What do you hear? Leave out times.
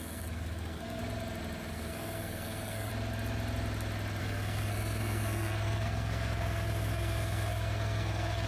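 Polaris side-by-side utility vehicle's engine running at low speed while it tows a mobile chicken coop on a hitched pole.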